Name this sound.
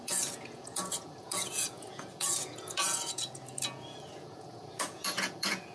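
ladle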